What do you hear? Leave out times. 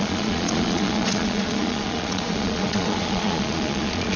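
Scattered light clicks and taps of a laptop's plastic keyboard top case and its ribbon cable being handled.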